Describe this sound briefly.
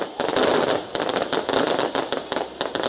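Fireworks going off in rapid succession.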